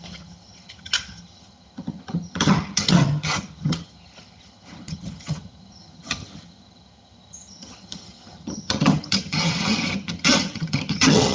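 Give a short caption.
Cordless drill running in several short spells, driving screws into the boat's inside panel to fix the remote drain plug control, with sharp clicks and knocks of handling between runs.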